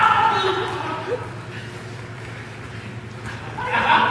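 Players' voices calling out during an indoor soccer game, echoing in a gymnasium, loudest in the first second and again near the end, over the general noise of play on the hard floor.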